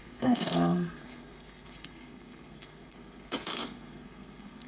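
Metal bulldog clips clacking as they are taken off and set down on a cutting mat: one clack about half a second in, then a light click and another clatter about three and a half seconds in.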